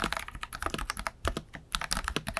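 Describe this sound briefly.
Steady, fast typing on a 65% mechanical keyboard with stock Akko Haze Pink silent linear switches, whose rubber stem dampeners keep the keystrokes low-noise.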